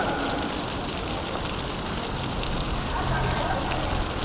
Intermittent fountain at Place Hotel de Ville, Rue de l'Alzette. River Alzette flows under this street of the same name, maybe these fountains are a reminiscense on the hdden river.
(Sony PCM D50)